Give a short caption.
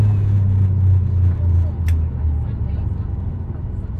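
Boeing 737-800 on its landing rollout, heard from the cabin over the wing: the loud jet and airflow noise eases off as the aircraft slows, and an engine tone falls steadily in pitch as the CFM56 engines wind down.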